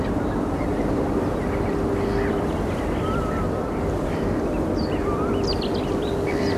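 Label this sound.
bird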